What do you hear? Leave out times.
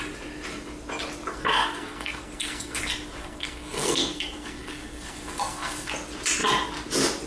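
Gundruk soup being slurped from bowls, with eating mouth sounds: a string of short, irregular sips and smacks. A faint steady hum sits underneath.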